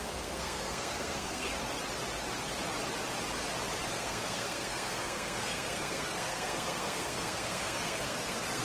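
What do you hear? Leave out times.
Steady rain falling, an even hiss.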